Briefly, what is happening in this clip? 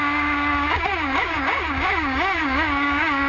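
Nitro glow engine of a radio-controlled model boat running hard at high revs, heard close up from on board. Its pitch holds high but dips briefly and climbs back several times.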